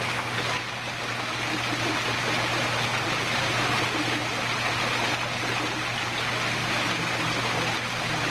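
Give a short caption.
Small waterfall cascading over rocks: a steady, unbroken rush and splash of falling water.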